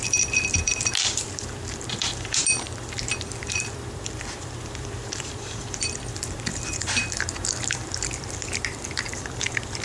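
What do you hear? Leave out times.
Maltese dogs eating crunchy homemade sweet potato cookies off a ceramic plate: irregular clinks and taps of cookies and muzzles against the plate, a few sharper knocks among them.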